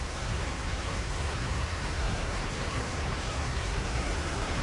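Steady rain pouring down: an even, continuous hiss of heavy rainfall.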